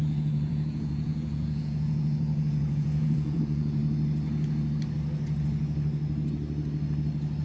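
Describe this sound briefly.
A loud, steady low machine hum that holds one pitch throughout.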